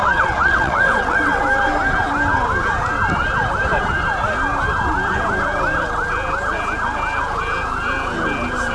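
Several emergency vehicle sirens sounding at once: a fast yelp sweeping up and down about three times a second over slower rising and falling wails, with a short pulsing tone joining in near the end.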